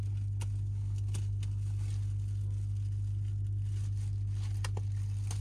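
Plastic wrapping on a mattress crinkling and crackling in short bursts as it is handled, over a loud steady low hum.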